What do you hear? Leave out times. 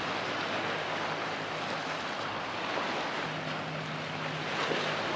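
Rushing, splashing water from a fast Aso-class patrol vessel's bow wave and wake, swelling and easing several times, with wind on the microphone.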